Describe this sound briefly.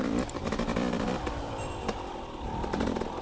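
KTM enduro dirt bike engine ridden along single track.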